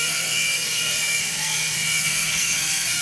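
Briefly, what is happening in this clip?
Small remote-control toy helicopter flying, its electric motor and rotor giving a steady whir with a constant low hum and a thin high whine.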